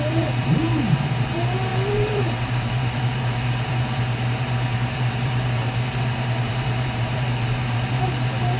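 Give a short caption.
Steady low hum, unchanging throughout.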